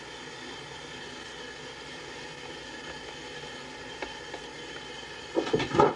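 A steady mechanical hum drones on evenly throughout. About a second before the end it is broken by a short burst of loud noise.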